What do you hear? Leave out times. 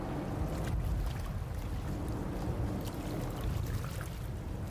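Boat running on open water: a steady low rumble with wind and water noise and scattered small clicks.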